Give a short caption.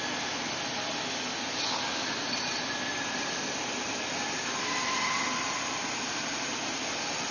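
TIG welding arc on 316 stainless steel pipe burning steadily with an even hiss, with a few short high squeaks over it.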